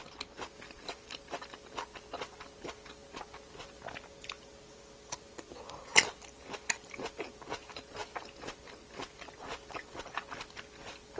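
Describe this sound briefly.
Black grapes being bitten and chewed close to a lapel microphone: a steady run of irregular sharp clicks.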